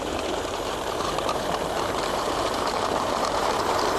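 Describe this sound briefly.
Small garden-railway locomotive and its train of skip wagons running on the track, with a steady rattling clatter of wheels on rail.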